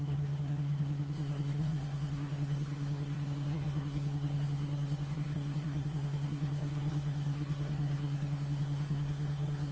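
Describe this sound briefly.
Tarot 680 Pro hexacopter's six motors and propellers humming steadily in flight, heard through its onboard camera: a loud, even low hum with a faint high whine above it.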